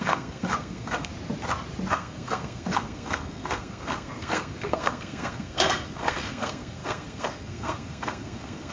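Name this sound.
slicker brush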